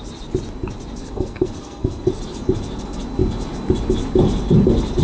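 Marker pen writing on a whiteboard: a quick, irregular run of short strokes as letters are written, getting louder and busier near the end.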